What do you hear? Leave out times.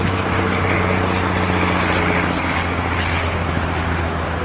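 Road traffic.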